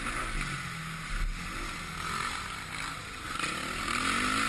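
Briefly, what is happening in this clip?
2005 Honda CRF450R's single-cylinder four-stroke engine revving up and down again and again as the dirt bike is ridden round the track.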